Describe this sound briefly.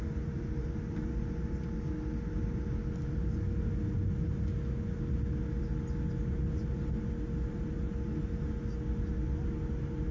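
Steady low rumble inside a Boeing 787 cabin as the airliner taxis.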